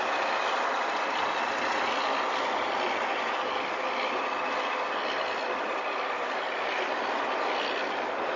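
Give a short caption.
Loud, steady mechanical rattling noise from running machinery.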